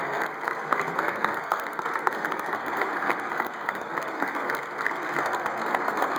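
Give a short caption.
A congregation applauding.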